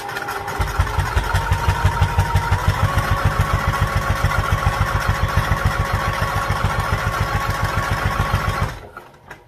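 Domestic electric sewing machine running steadily, sewing a line of top stitching through layered fabric: rapid even needle strokes over a motor whine that picks up speed slightly about two and a half seconds in, then stops about eight and a half seconds in.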